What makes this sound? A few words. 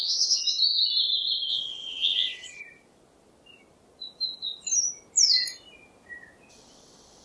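cow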